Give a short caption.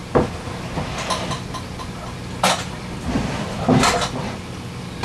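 Scattered knocks, clatters and rustling of someone rummaging through household things to fetch them.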